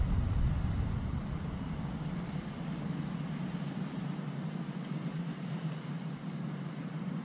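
Steady wind noise on the microphone with sea surf against the rocky shore; the deep rumble is heaviest in the first couple of seconds, then eases.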